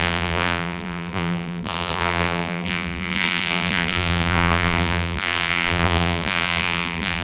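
Scattered knocks and rustles of someone moving about with a handheld camera in a large hard-floored room, over a steady low electrical hum.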